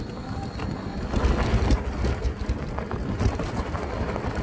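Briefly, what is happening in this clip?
Off-road electric bike riding over rough ground: a rumble of wind buffeting the microphone and tyres on the trail that swells and eases, with frequent sharp knocks and rattles as the bike takes bumps.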